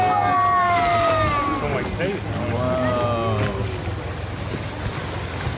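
People's voices calling out in long, falling exclamations, twice in the first four seconds, over the steady running of a boat's engine and the wash of wind and water.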